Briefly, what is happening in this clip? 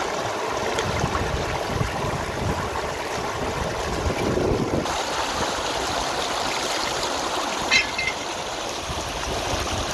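Shallow stream rushing steadily over rocks, with a few sharp clicks from a cleaver cutting banana flower.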